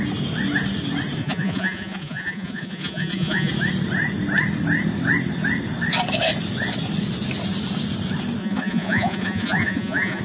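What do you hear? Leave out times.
Wild animal chirping.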